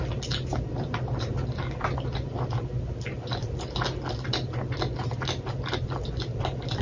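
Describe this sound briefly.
Close-miked chewing of karaage (Japanese fried chicken) topped with mentaiko mayonnaise: bites and steady chewing full of small crunches and wet mouth clicks, over a low steady hum.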